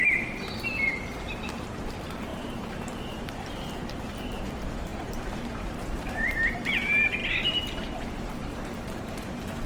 Dartington, Devon, UK - soundcamp2015dartington blackbird at hall in dark